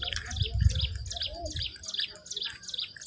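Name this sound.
chirping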